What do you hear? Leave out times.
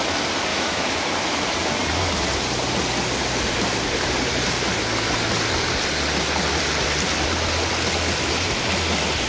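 Dulhunty River water rushing steadily.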